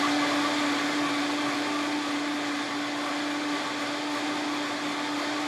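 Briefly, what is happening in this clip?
Vitamix blender running loud and steady as it blends a kale and blueberry smoothie mix, the motor's tone under a rush of churning liquid.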